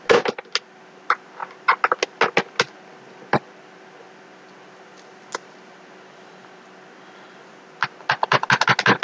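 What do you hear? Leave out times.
Computer keyboard keys clacking in irregular bursts: a few scattered presses, a short run.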